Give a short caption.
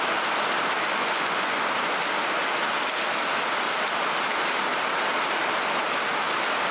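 Heavy thunderstorm rain falling steadily, an even, unbroken hiss.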